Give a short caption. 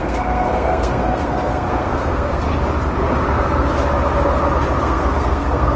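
Electric commuter train running, heard from inside the carriage.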